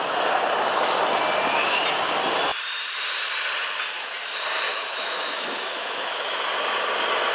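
Tatra 815 8x8 trial truck's engine running under load as it crawls through deep mud, with a faint high whine rising and falling. About a third of the way in the sound abruptly loses its deep low end and turns thinner.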